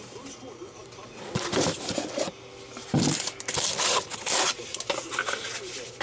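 Contents of a cardboard trading-card box being handled and lifted out: several short bursts of rustling and scraping, louder from about three seconds in.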